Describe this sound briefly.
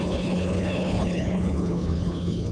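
Traxxas TRX-4 RC truck's Hobbywing Fusion Pro brushless motor and drivetrain whining, the pitch rising and falling with throttle as the truck spins on loose dirt.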